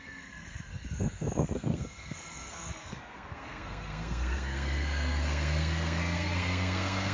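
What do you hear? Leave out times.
Side-loading garbage truck's diesel engine pulling away and accelerating down the street, with a thin high whine over it; it eases off.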